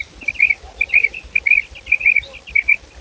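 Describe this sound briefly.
Female quail calling.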